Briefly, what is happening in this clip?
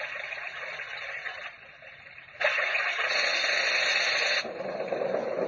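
Baby sound machine playing steady noise-type soothing sounds, some with a rushing, water-like character, that switch abruptly to a different track several times as sounds are picked from its phone app.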